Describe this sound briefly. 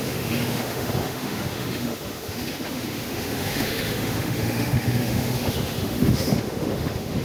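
Wind buffeting the microphone of a camera riding on a moving bicycle, a steady low rumble.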